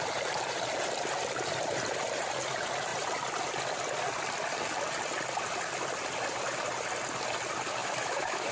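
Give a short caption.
Mountain spring water running and trickling over rocks, a steady splashing rush.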